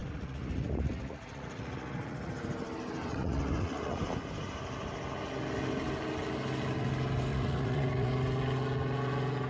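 Tour helicopter flying overhead, a steady rotor and engine drone that grows louder over the second half. Two low thumps come about one and three and a half seconds in.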